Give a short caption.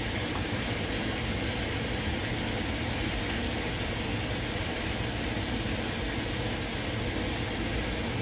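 Seasoned boneless chicken thighs sizzling in a frying pan, a steady hiss as the meat starts to cook in the fat it releases.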